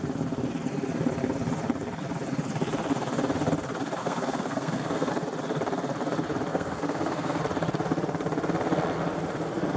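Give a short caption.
Black Hawk helicopter flying overhead carrying a slung load, its rotors and twin turbines running steadily and loudly.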